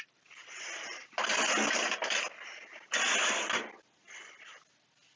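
Objects being moved at a workbench: two rattling, scraping slides of about a second each, the second ending in a sharp knock, with faint rustling around them.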